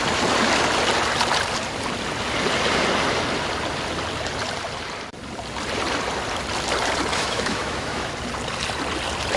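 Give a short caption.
Ocean surf washing in.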